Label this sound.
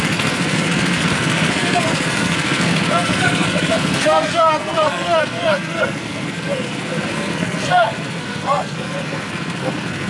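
go-kart engine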